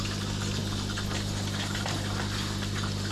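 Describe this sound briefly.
Aquarium pump humming steadily over the trickle and bubbling of tank water.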